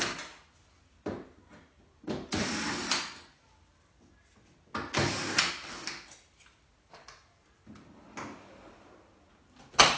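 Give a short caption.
Cordless drill-driver running in short separate bursts as it backs screws out of a dishwasher door.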